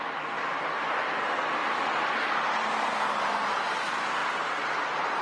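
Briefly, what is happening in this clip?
Jet airliner engines running loud and steady, a whine over a rushing noise.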